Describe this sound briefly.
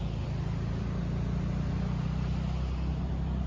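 Scooter ride: the engine runs steadily under a heavy, uneven wind rumble on the microphone.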